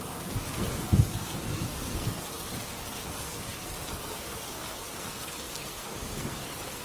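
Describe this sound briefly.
Steady heavy rain with thunder.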